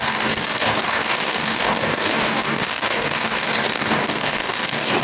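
High-voltage arc from a flyback transformer driven by a ZVS driver, burning steadily with a hissing buzz and fine rapid crackle. The driver is running without its bucket capacitor.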